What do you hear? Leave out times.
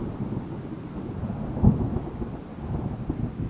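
Thunder rolling over steady rain.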